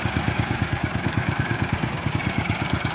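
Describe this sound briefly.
Massey Ferguson 385 tractor's diesel engine running steadily under load while pulling a planter, with a fast, even engine beat.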